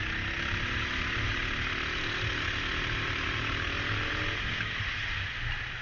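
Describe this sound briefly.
Racing go-kart at full race pace.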